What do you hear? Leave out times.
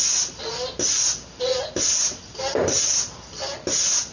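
Three-stage high-pressure hand pump being worked in steady strokes to fill a PCP air rifle's air reservoir.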